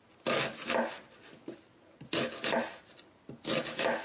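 Chef's knife slicing through half an onion onto a bamboo cutting board: three cuts about a second and a half apart, each a crisp crunch through the onion followed by the blade hitting the wooden board.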